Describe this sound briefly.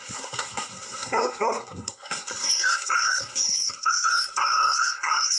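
Tibetan mastiff puppies barking and yelping.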